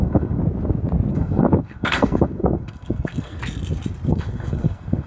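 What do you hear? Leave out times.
Kick scooter clattering sharply against asphalt several times as the rider spins and attempts a tail whip, over a steady low rumble, with bursts of voices and laughter.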